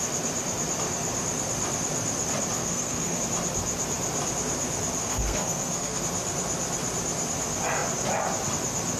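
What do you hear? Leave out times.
Crickets chirping in a steady, high-pitched continuous trill.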